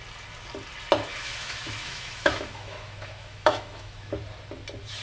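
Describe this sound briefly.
Metal spatula stirring and scraping chicken pieces around a steel wok over a sizzle, with sharp, irregular clacks of the spatula against the pan and a low steady hum underneath.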